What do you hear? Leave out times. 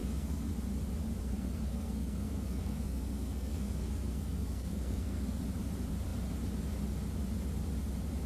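Passenger ferry under way at cruising speed: a steady low drone from its engines, with the even rush of the churning propeller wake behind the stern.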